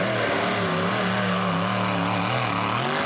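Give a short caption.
Mega truck engines running wide open, their pitch climbing and falling again and again as the trucks race over the dirt.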